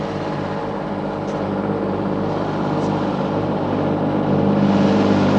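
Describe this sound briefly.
Farm tractor engine running as the tractor approaches, passes close and drives away.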